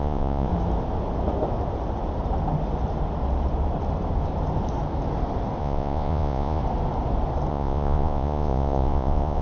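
Steady low rumble of freeway traffic.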